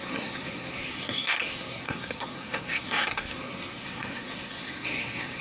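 Bamboo deck slats creaking and clacking underfoot: a few sharp clicks, the loudest about one and a half seconds in, and two short rasping creaks.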